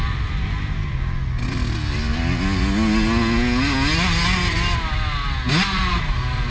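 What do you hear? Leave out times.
Motocross bike engine under way on a dirt track, revving up and down as it accelerates and backs off.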